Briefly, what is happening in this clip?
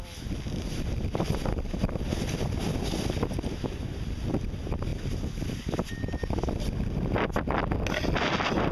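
Wind buffeting the camera microphone of a tandem paraglider just after launch.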